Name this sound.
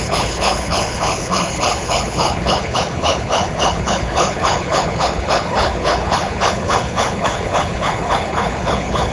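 model steam locomotive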